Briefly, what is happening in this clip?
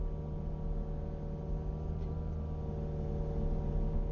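Heavy land-clearing machine's engine running steadily under load.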